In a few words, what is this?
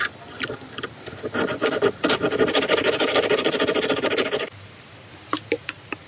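file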